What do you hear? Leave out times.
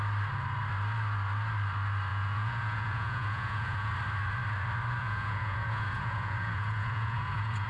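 360 sprint car's V8 engine running on track, heard from the onboard camera in the cockpit. The sound is loud and nearly steady, with only slight rises and falls in revs.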